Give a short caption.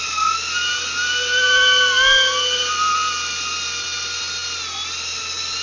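BetaFPV Aquila16 FPV quadcopter's brushless motors and propellers whining in flight.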